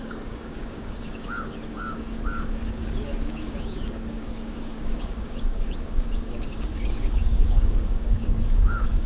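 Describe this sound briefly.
Outdoor river ambience with birds calling.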